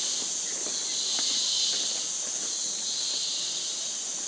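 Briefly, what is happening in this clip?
Rainforest insects calling: a steady high-pitched chorus.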